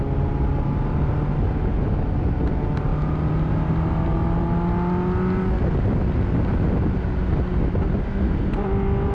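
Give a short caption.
Sport motorcycle engine running at highway speed, its pitch rising and falling with throttle and gear changes.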